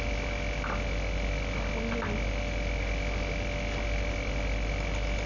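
Steady electrical hum with a high, even whine over it, with two faint clicks about a second and a half and two seconds in.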